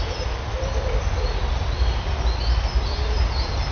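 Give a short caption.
Small birds chirping, short high-pitched calls repeated over and over, above a steady low rumble.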